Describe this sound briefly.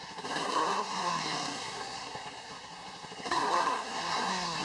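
Kawasaki Ninja 250 parallel-twin engine, breathing through a MotoGear carbon full exhaust with twin silencers.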